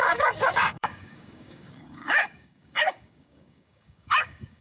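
A black dog making a rapid, warbling, gobble-like vocalisation that cuts off suddenly about a second in. Then a dog gives four short barks, spaced roughly a second apart.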